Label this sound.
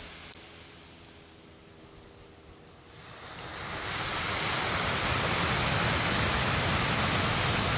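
wind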